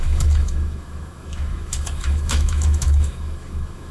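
Typing on a computer keyboard: an irregular run of quick keystrokes as a short name is entered.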